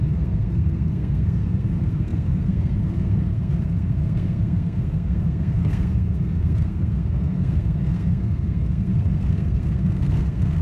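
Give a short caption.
Boeing 777-300ER's GE90 engines at takeoff thrust, heard from a cabin seat over the wing: a loud, steady low rumble through the takeoff roll.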